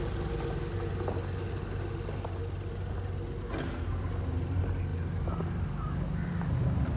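Small scooter engine running steadily as the converted scooter is ridden; a sharp knock near the end.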